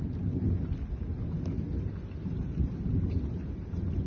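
Thunder from a lightning storm over the sea, rolling on as one continuous low rumble that swells and fades, with a few faint ticks over it.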